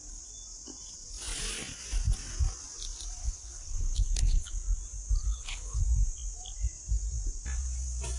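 Steady high-pitched insect drone, with scattered clicks and low thumping rumbles on the microphone; a steady low rumble sets in near the end.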